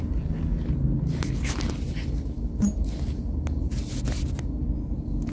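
Steady low hum of a large, empty sports hall, with faint scuffs and rustles and one sharp knock about two and a half seconds in.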